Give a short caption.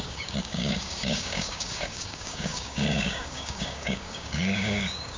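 Horses mating: the stallion gives low grunts in short, irregular bursts while covering the mare.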